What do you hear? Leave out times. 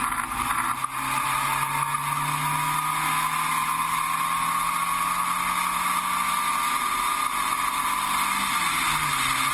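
Entropy sports racer's engine on track, heard onboard over constant wind and road noise. It holds a steady note at speed.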